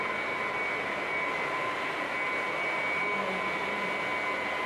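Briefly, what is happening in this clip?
Steady rushing of an electric fan or blower running, with two constant high whining tones.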